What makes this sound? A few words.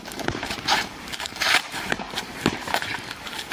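footsteps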